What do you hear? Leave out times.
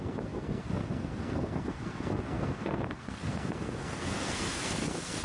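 Storm-driven Lake Michigan waves crashing against a concrete seawall, with strong wind buffeting the microphone.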